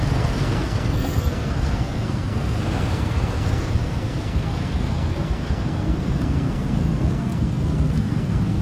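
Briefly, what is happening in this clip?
Close street traffic.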